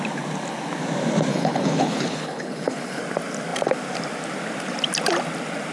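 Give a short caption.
Steady flowing river water.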